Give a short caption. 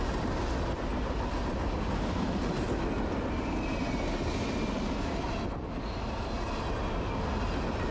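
Empty garbage-container freight cars passing at speed, with the steady loud noise of steel wheels rolling on the rails.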